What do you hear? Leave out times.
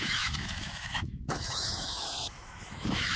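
Electric RC monster trucks (Traxxas X-Maxx) running on grass, their motors whining up and down in pitch as they accelerate and flip. Several sharp thuds as they land.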